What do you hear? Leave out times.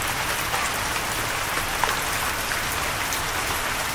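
Steady rainfall: an even hiss dotted with many small, sharp drop ticks.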